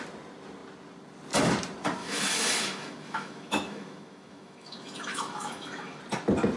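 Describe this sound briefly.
Kitchen handling sounds.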